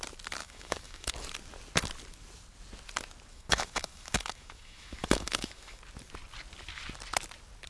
path of seasons, frozen meadow, piramida - strange whistle
Maribor, Slovenia, February 2014